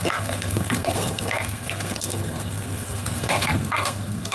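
A pan of broth with chopped garlic, salt and pepper heating on the stove, hissing and bubbling, with scattered light clicks and taps.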